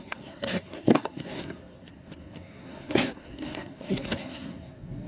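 A hand digging tool cutting a plug in dirt: five or six short, sharp strikes into the soil.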